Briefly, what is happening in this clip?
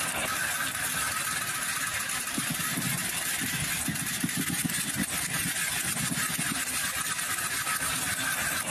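Many glass marbles rolling down a carved wooden wave-track marble run: a steady rumble with dense clicking as they run through the curved wooden pockets and knock against each other.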